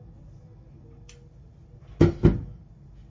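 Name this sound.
knock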